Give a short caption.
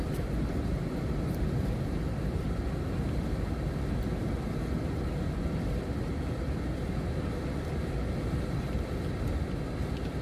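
A vehicle driving at a steady speed: an even, low rumble of road and engine noise with no changes.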